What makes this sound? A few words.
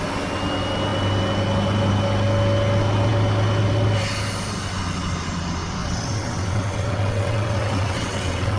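car engine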